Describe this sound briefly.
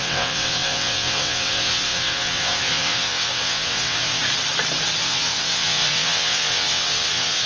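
Marinated chicken strips sizzling as they are laid into hot oil, butter and chopped garlic in a frying pan: a steady, high hiss of frying.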